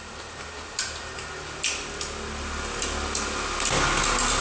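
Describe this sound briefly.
Spoons clicking against plates and bowls at a meal.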